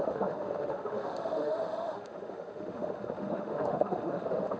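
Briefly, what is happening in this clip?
Scuba diver breathing through a regulator, heard underwater. Each breath is a short high hiss on the inhale.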